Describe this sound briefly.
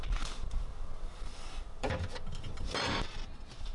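Kitchenware clattering and clinking as pots, dishes and bottles are handled and moved about in a refrigerator.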